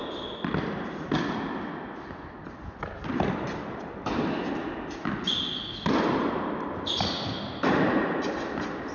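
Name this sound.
tennis ball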